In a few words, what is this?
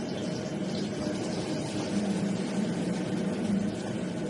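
wok burner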